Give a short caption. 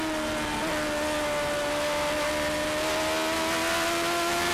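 The 1000cc Stohr F1000 race car's engine heard from onboard, loud.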